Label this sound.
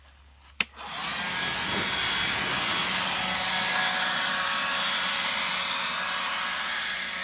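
leaf blower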